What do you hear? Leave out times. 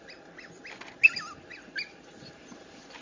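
African wild dogs twittering and squeaking.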